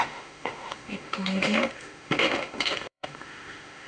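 A spatula knocking and scraping against a plastic blender jar while stirring thick soap paste thinned with water: a few sharp clicks and knocks, spread out and quiet.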